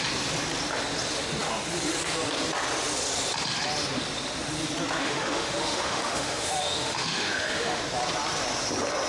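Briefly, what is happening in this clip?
1/12-scale electric RC race cars running laps on an indoor track: a steady hiss with a few sharp clicks.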